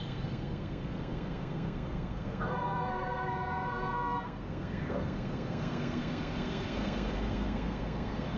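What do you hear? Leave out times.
Busy street traffic of motorbikes and cars heard on the move, a steady road and engine rumble throughout.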